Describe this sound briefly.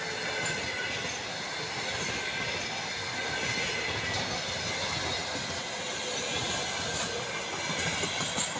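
EP1P electric locomotive and its train of passenger coaches passing at speed.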